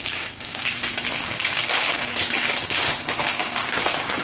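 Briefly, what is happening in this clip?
Clear plastic packaging bag crinkling as it is handled and unwrapped.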